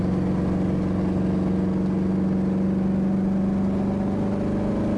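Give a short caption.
Small-block Chevy V8 of a 1986 Chevy K-10 pickup pulling steadily at road speed, heard from inside the cab with road noise.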